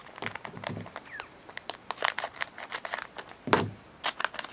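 Foil trading-card booster-pack wrapper crinkling and crackling in a run of irregular sharp crinkles as it is handled and opened, with one louder crackle late on.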